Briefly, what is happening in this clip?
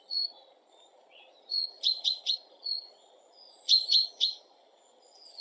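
Common chaffinch calling.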